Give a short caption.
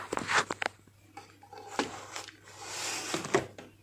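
Cat food containers on a shelf being handled.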